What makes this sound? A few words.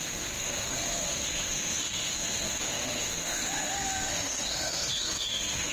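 birds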